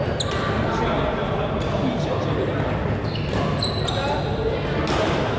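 Badminton rally in a large sports hall: sharp racket strikes on the shuttlecock, a loud one about half a second in and another near the end, with short high shoe squeaks on the court floor over a steady murmur of voices.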